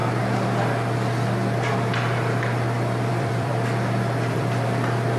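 Ice hockey rink ambience: a steady low hum with a faint even background din, and a few light sharp clicks about two seconds in.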